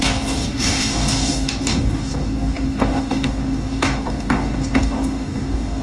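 Scattered light clicks and knocks of kitchen things being handled, the sharpest about a third of half a second in, with a short rustle about half a second in, over a steady low hum.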